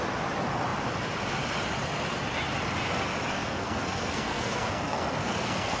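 Steady road traffic noise on a busy city street, with tow trucks and cars driving past.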